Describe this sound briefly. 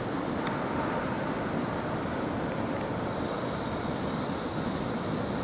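Steady rumble of a distant subway train on elevated tracks, mixed with city traffic noise.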